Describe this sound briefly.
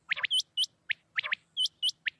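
Common quail calling over and over.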